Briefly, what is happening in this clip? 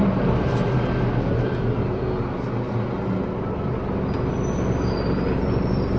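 Scania DC9 five-cylinder diesel engine of a city bus, heard from inside the cabin while driving. Its pitch rises and falls several times as the bus speeds up and slows with its ZF automatic gearbox.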